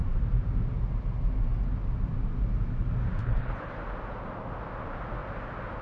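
A car driving on the road: a low engine and road rumble that drops away about three and a half seconds in, leaving a quieter steady rushing hiss.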